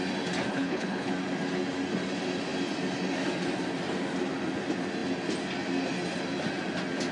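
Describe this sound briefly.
Empty coal hopper cars of a freight train rolling past: a steady rumble and rattle of steel wheels on rail, with scattered sharp clicks.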